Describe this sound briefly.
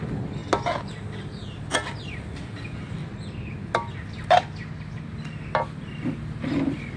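Metal spatula clinking and scraping against a metal wok while stir-frying cabbage.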